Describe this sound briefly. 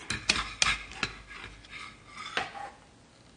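Plastic clicks and rattles from a selfie stick's phone clamp being handled and swivelled.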